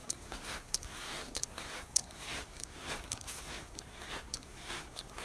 Binga, Zimbabwe - Walking sound through the bush...
… part of my daily walk through the bush, from Binga Centre, passed Binga High, up to Zubo office...
(...still testing the H2N, we got for the women…. Well, for soundscape recordings at least, a handle of sorts will be advisable…)